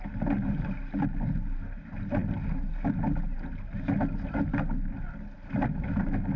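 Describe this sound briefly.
Water rushing and slapping along the hull of a rowed surf boat, with wind buffeting the boat-mounted camera's microphone. Sharp knocks from the oars working in their gates recur throughout.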